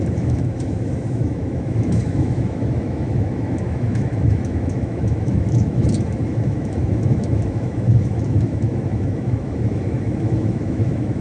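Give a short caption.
Iveco Stralis 570 XP truck driving, its 12.9-litre Cursor 13 inline-six diesel running steadily under a constant low hum with road and tyre noise.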